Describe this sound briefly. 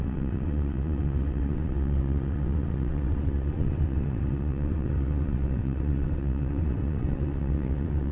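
Airbus A320 jet engine and airflow noise heard inside the cabin in flight shortly after takeoff: a steady low rumble with faint steady whining tones above it.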